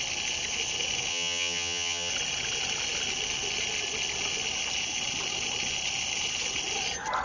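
Tap water running steadily into a sink, splashing over a plastic packet of chicken being rinsed under it, then turned off near the end.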